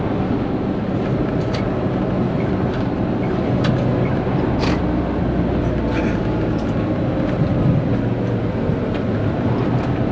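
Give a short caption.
Hino tractor-trailer truck heard from inside its cab while cruising on an expressway: a steady engine drone and road noise, with a few scattered sharp clicks and rattles.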